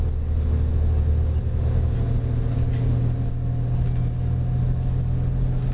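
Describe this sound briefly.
Inside a moving New Flyer D40LF diesel city bus: a steady, loud low rumble from the engine and drivetrain.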